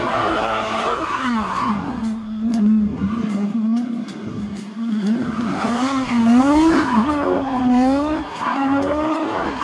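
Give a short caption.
A drifting car's engine revving hard, its pitch swinging up and down in quick repeated swells, with tyres skidding and squealing on asphalt.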